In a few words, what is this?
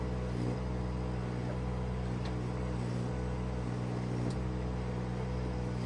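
skid steer engine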